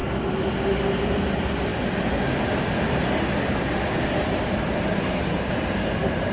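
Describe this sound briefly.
MTR Kwun Tong Line train pulling out of the station and accelerating into the tunnel, a steady rumble of wheels on rail with an electric motor whine rising in pitch as it gathers speed.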